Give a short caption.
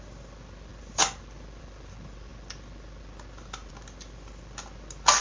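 Hand-operated lever chip cutter being worked to press potatoes through its blade grid: scattered metallic clicks and clacks from the lever and pusher.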